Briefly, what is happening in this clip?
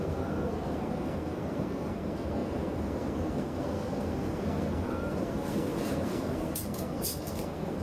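ThyssenKrupp high-speed traction elevator travelling up.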